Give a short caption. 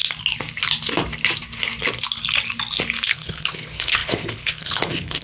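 Close-miked crunchy chewing of a breaded, fried long cheese stick.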